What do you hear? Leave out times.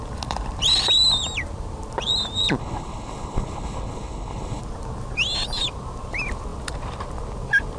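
Ospreys calling at the nest.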